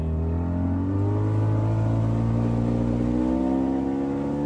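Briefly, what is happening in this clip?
15 hp outboard motor opened up to full throttle as the inflatable boat gets up on plane.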